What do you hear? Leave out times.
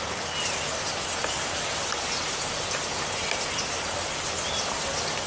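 Outdoor garden ambience: a steady hiss with faint, brief small-bird chirps and three sharp ticks spread through it.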